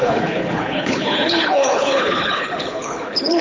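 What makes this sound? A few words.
basketball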